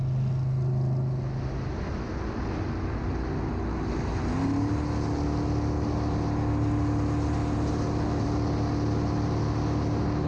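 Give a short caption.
Jet boat's crate 454 big-block V8, with a Berkeley JC jet pump, running underway over wind and water rush.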